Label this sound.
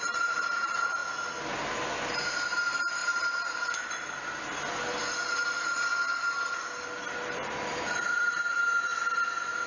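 machine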